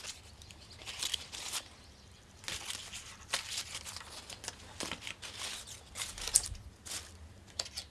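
Bamboo-grass leaves (sasa) rustling and crinkling as they are handled, with scattered light clicks and snaps.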